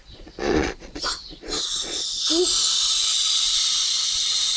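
Hydrogen gas hissing steadily out of a pressurised gas cylinder's valve into a rubber balloon as it inflates, starting about two seconds in. A few knocks and rustles of the balloon being fitted onto the valve come before it.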